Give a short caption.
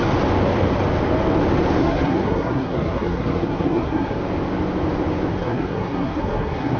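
Heritage diesel locomotive engine running loud and steady.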